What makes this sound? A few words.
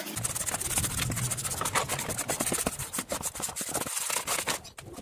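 sand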